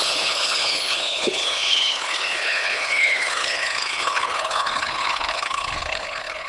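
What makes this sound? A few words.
circular saw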